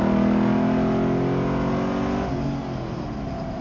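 The Rally Fighter's straight-piped GM LS V8 accelerates hard from about 40 mph, heard from the cockpit, its pitch rising steadily as it pulls through a gear. About two and a half seconds in, the throttle comes off and the engine note drops away.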